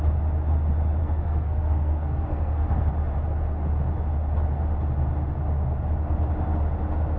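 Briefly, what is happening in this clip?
Toei 10-300 series commuter train heard from on board while running: a steady low rumble of wheels on rail, with faint motor tones that come and go.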